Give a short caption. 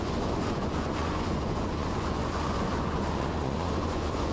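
MAN LE 280 B 4x4 truck driving at steady speed: an even, low diesel engine drone mixed with wind and road noise.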